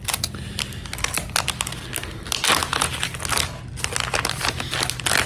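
Plastic packaging of a soft-plastic fishing lure crinkling and crackling as it is handled, in a rapid run of sharp crackles that is loudest around the middle.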